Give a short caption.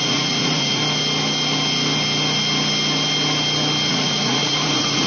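Electric belt grinder running steadily while a steel knife blade is held to the belt to sharpen its edge.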